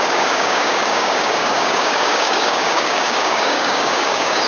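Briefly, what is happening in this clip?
Fast-flowing river current rushing and swirling steadily against a concrete bank, with a few brief sharp clicks over it.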